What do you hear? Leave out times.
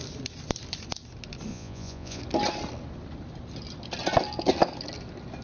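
Aerosol spray paint cans hissing in short bursts over paper stencils, with many sharp clicks and rustles as cans and stencil pieces are handled.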